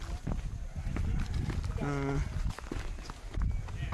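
Footsteps walking uphill on a dirt and stone footpath, an irregular run of scuffs and treads. A short voice sound comes about halfway through.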